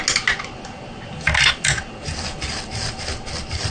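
Light clicks and rattles of hand soldering tools being handled on a bench. A quick cluster of clicks comes first, then a louder rattle about one and a half seconds in, then a run of faint, quick, typing-like clicks.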